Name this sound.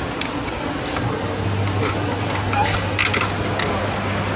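plastic box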